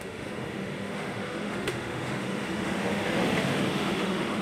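A steady rumble that swells a little past the middle, with one light click about two seconds in from a screwdriver working on a plastic car door trim panel.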